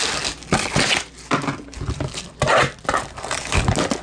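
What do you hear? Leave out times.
Plastic shrink wrap crinkling and tearing as it is peeled by hand off trading-card boxes.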